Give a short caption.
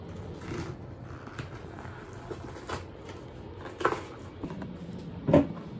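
A few short knocks and light rustles of things being handled on a table, over quiet room tone.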